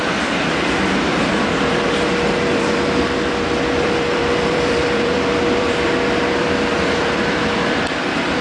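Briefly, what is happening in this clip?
Middleby Marshall PS360 conveyor pizza oven running at baking heat, about 480 degrees: a steady whir of its air-impingement blower fans with a constant hum tone.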